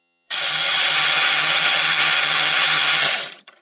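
A small motor-driven mechanism whirring steadily, with a low hum under it. It starts suddenly about half a second in and stops after about three seconds.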